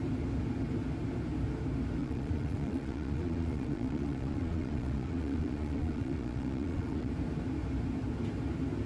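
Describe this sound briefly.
Fume hood ventilation running steadily: an even, low rush of moving air with no distinct events.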